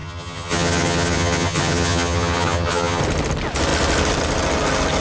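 Automatic gunfire from an action film's soundtrack: a machine gun firing long, rapid strings of shots from about half a second in, broken by a few short pauses.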